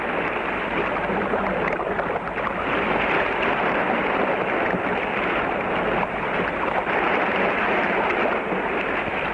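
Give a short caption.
River rapids: churning white water rushing steadily and loudly around a boat.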